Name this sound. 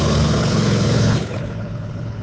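forklift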